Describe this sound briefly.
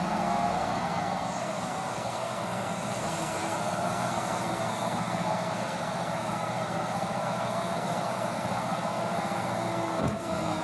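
Liebherr R 926 crawler excavator's diesel engine and hydraulics running steadily under load while digging and loading soil, a hum with a faint whine over it and a few knocks.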